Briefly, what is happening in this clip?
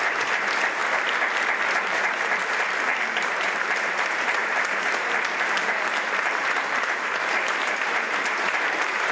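Audience applauding steadily.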